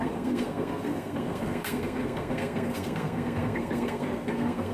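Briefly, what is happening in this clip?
Electric dough mixer running steadily, its motor humming as the paddle churns minced chicken dim sum filling, with a few short sharp clicks over the top.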